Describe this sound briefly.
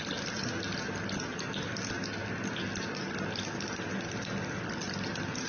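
Samosas deep-frying in a pan of hot oil: steady sizzling thick with fast crackling, and a few louder pops.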